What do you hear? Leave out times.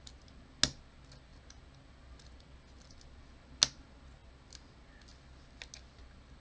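Lock pick and tension wrench working the pin tumblers of an American Lock 1100 series padlock.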